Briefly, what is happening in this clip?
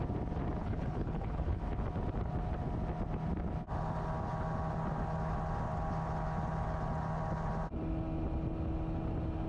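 Evinrude two-stroke outboard motor driving a jon boat.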